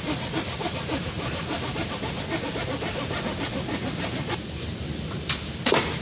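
Hand saw cutting through a wooden branch in quick, even back-and-forth strokes that stop about four and a half seconds in, followed by three sharp knocks.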